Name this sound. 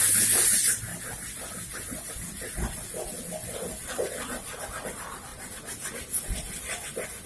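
hiss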